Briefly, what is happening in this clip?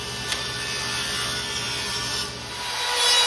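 Table saw running as a board is ripped along the fence.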